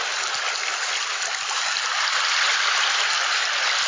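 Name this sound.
running water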